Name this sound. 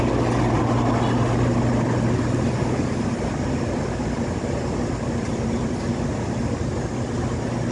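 machine hum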